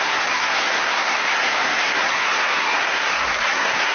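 Applause from a large seated audience of parliamentarians: many people clapping at once, holding steady throughout.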